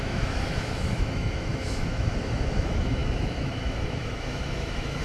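Honda CRF250 Rally motorcycle riding along a road at steady speed: the single-cylinder engine's running mixed with a steady rush of wind noise.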